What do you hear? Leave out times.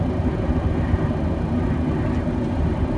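Steady in-flight flight-deck noise of a Boeing 737-700: a constant rush of airflow and engine noise with a steady low hum underneath.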